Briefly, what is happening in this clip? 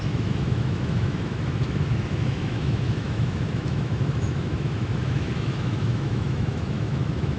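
Motorbike and car engines idling in stopped city traffic, a steady low hum of street noise.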